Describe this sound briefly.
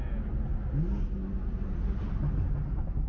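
BMW turbocharged straight-six engine running as the car drives, over steady road rumble.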